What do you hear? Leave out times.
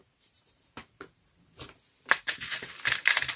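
Light clicks and rustling of hands working with dressmaker's pins and balsa strips on a building board.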